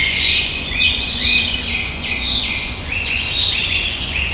Soundscapes > Nature
AMB FOREST, DISTANT TRAFFIC, EARLY MORNING [stereo]
Early morning recording on the 2nd of June, in the forest near Ivancea.
birds, birdsong, field-recording, forest, moldova, nature, summer